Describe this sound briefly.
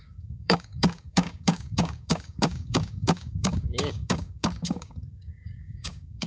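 Stone pestle pounding red chilies in a granite mortar.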